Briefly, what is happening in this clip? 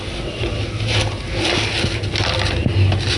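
Plastic toy vehicles being handled and moved about, giving scattered light clicks and knocks over a faint steady low hum.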